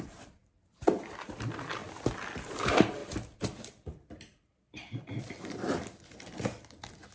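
Cardboard shipping box handled on a tabletop: irregular rustling, scraping and light knocks as it is turned over, set down and pressed on. The sound drops out completely twice, briefly, about half a second in and near four and a half seconds in.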